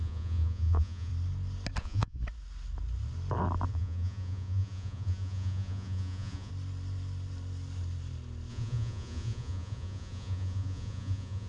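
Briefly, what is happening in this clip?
Jet ski engine running at speed, its pitch rising and falling as the throttle changes.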